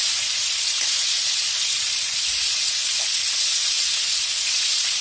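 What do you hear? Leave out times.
Pieces of grass carp and nola fish frying in hot oil in an iron karahi, a steady sizzling hiss with a few light scrapes of a metal spatula turning them.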